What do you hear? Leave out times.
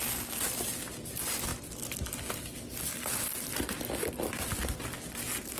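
Plastic shrink-wrap being torn and peeled off a vinyl LP jacket by hand: continuous crinkling and crackling.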